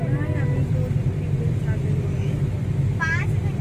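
Steady low road and engine rumble inside a moving car's cabin, with faint passenger voices in the background.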